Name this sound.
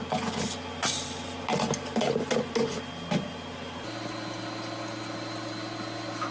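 pots and pans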